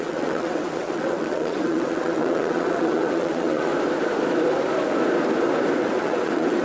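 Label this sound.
motorcycle engine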